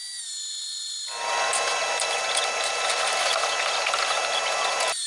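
Small vertical bandsaw running with a thin steady whine, then cutting into steel from about one and a half seconds in until near the end: a rasping scrape with scattered sharp ticks, after which the blade runs free again.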